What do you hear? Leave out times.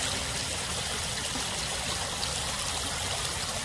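Shallow river flowing over a stony bed: a steady rush of water.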